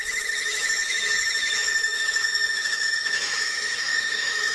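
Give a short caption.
Traub automatic lathe cutting SS 304 stainless steel.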